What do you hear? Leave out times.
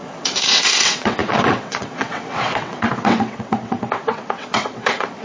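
Small scattered clicks and knocks of a hand Torx screwdriver working screws out of a plastic blower housing, with a few louder clacks of plastic and small metal parts handled and set down on a wooden table.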